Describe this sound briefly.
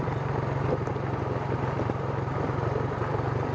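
ATV engine running steadily under way, with wind and road noise rushing over the microphone.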